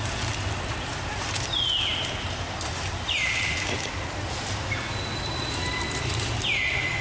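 An animal gives a high call three times, each sliding down in pitch and then levelling off briefly, over light scattered ticks and rustles.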